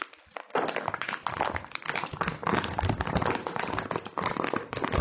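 Clear plastic bag crinkling as a spool of 3D-printer filament is handled and unwrapped from it, in a dense run of irregular crackles.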